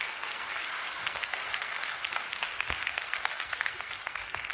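Large audience applauding: a dense patter of many hands clapping that thins out near the end.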